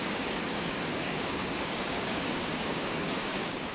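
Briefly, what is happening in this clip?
A large, swollen, silt-laden river in spate rushing through rapids: a loud, steady wash of turbulent water.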